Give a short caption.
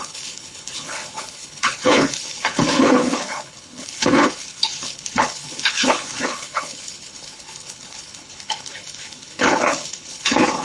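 Fried rice being stirred in a frying pan.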